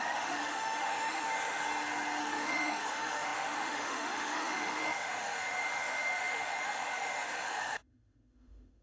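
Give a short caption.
Hot air brush running while drying wet hair.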